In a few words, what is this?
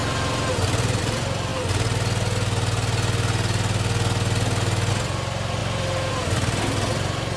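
engine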